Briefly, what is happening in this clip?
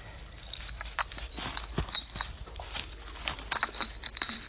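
Pieces of a broken glass bottle clinking together and against stones, several clinks ringing briefly, with crunching of dry leaves and gravel.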